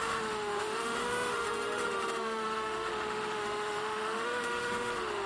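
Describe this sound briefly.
Brushless motors and propellers of a ZMR racing quadcopter whining, heard from the onboard camera.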